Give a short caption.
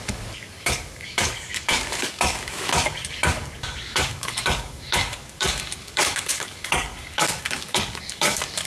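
Hatchet and axe strikes on green tan oak.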